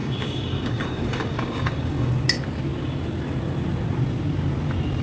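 Metal spoon clinking and scraping against a ceramic bowl while stirring cornflour with milk: scattered light clinks, the sharpest about two and a half seconds in, over a steady low hum.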